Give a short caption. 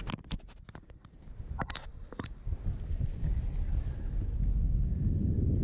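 Wind buffeting the microphone.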